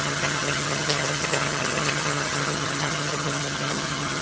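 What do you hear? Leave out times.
Halwa mixture of oil, jaggery and milk steadily bubbling and sizzling in a pot on a gas flame as it is roasted.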